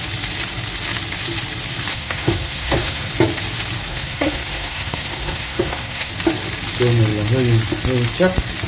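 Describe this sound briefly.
Egg fried rice with chopped pork sausage sizzling in a frying pan, with a steady frying hiss while a wooden spatula stirs and scrapes the rice around the pan.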